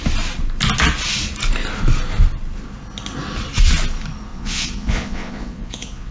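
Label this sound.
computer keyboard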